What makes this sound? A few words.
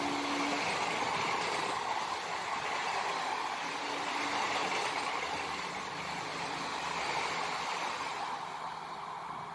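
train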